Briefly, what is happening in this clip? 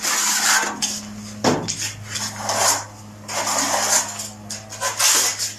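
Steel plastering trowels scraping and clinking against a hawk, a bucket and the wall as plaster mortar is scooped and spread, in irregular strokes. A steady low hum runs underneath.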